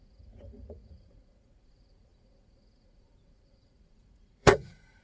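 A single shot from an FX Impact M3 PCP air rifle fitted with a Reflex Douxsilencer, firing a 36-grain slug: one sharp crack about four and a half seconds in, with a short ring after it. Before it there is a click and faint knocks from handling the rifle.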